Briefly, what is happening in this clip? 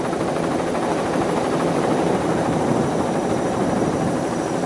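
Helicopter's engine and rotor running steadily, heard from aboard, with a constant high whine over the noise.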